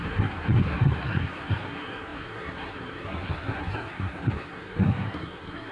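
Steady background hiss of the recording room and microphone, with a few soft low thumps about half a second in and near the end.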